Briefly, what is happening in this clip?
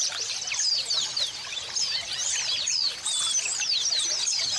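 A crowd of white-eyes (pleci) kept together chirping and twittering densely and without pause, with many short high-pitched notes overlapping, over the sound of trickling water.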